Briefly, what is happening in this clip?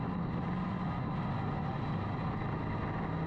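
Hobby Stock dirt-track race car's engine running hard at racing speed, heard from inside the cockpit: a loud, steady drone that barely changes in pitch.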